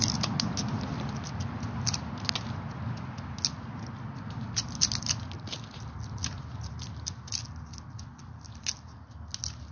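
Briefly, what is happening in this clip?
A knife blade cutting and prying into pine bark, making an irregular run of sharp cracks, crunches and scrapes as pieces of bark break away. A low steady rumble sits underneath.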